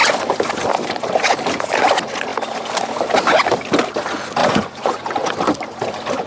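Handling noise from gloved hands fumbling with an action camera and its plastic mount close to the microphone: a rapid, irregular run of clicks, knocks and rubbing.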